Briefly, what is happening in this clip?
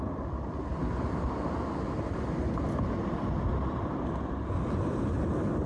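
Wind buffeting the microphone over the wash of surf on a shingle beach.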